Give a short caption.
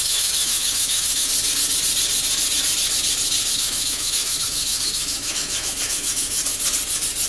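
Sandpaper rubbed by hand over a heat-treated san mai knife blade in quick back-and-forth strokes, taking the blackness off the steel's surface.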